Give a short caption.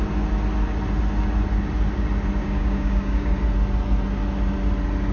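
A car's engine and road rumble heard from inside the cabin while driving.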